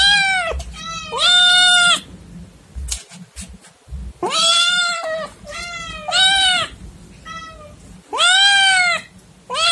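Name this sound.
kitten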